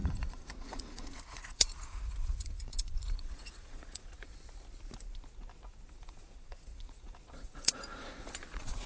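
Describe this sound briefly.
Carabiners and climbing hardware on a harness clinking and clicking while a climber descends hand over hand on a knotted fixed rope, clipping in and out. The clinks come in irregular small clusters.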